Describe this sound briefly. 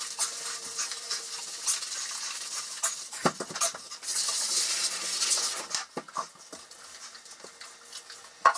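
Hands squishing and rubbing shampoo lather into a wet borzoi's coat, a crackling, wet patter that comes and goes in stretches.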